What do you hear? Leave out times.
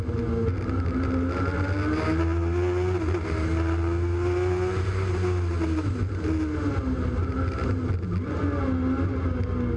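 Peugeot 106 race car's Honda 1000cc engine, heard from on board, revving up and falling back again and again as the driver accelerates and brakes.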